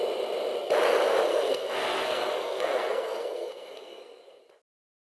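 Hiss of an open military radio channel with a faint steady whine behind it, fading and then cutting off abruptly near the end.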